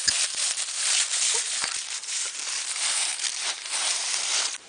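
Dense crackling, rustling noise with many scattered clicks. It cuts off abruptly near the end.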